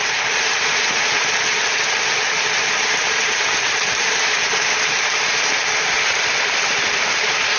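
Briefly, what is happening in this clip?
Beef pieces, tomato and onion frying in a pan with a steady sizzle.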